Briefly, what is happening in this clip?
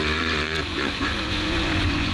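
Sport quad's engine heard close up from on board, revving up and backing off again and again under hard riding.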